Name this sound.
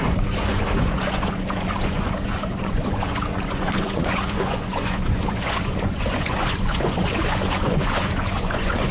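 water splashing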